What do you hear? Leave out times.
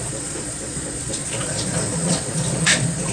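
Pot of water with chicken pieces coming to the boil on a gas burner.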